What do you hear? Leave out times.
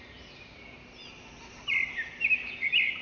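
Birds calling and chirping.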